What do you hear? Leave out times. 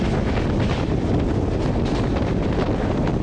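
Heavy wind noise on the microphone over the steady running rumble of a moving train.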